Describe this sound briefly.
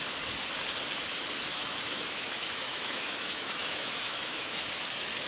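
Steady rush of flowing water from a mountain river.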